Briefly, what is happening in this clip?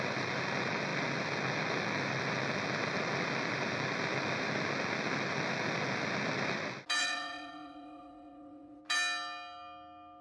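Radio interference.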